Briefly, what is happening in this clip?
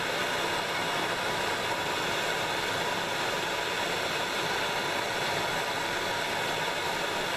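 Handheld MAP-Pro gas torch burning with a steady, loud hiss as its flame is held on an asphalt shingle for a timed open-flame burn test.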